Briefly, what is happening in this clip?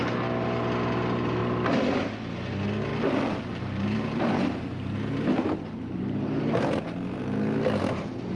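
Wood chipper engine running at steady speed.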